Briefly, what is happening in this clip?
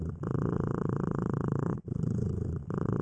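Domestic cats purring close up, in several cuts.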